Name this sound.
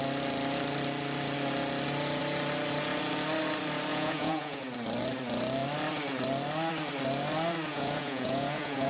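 chainsaw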